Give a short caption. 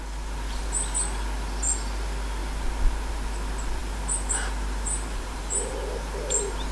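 A fledgling robin's thin, very high begging peeps, repeated in short clusters throughout.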